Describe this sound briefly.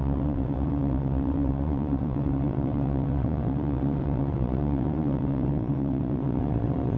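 JR Shikoku 2000 series diesel railcar heard from inside the carriage as it pulls away.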